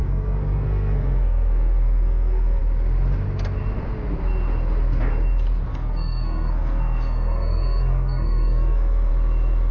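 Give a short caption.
John Deere 3420 telehandler's engine running under load, heard from inside the cab, its revs rising and falling as the loader works, with a few sharp clunks.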